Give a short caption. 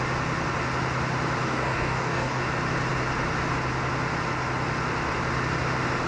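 River boat's engine running steadily, heard on board as a constant, even hum.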